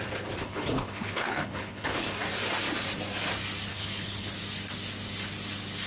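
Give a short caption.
Paper towel rubbed back and forth over a wooden board, working walnut oil into the freshly finished wood.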